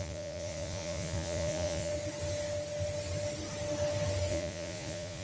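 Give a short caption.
DeviLbiss gravity-feed spray gun hissing steadily as it lays base coat onto a car door, with a steady hum underneath.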